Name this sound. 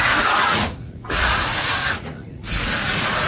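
trowel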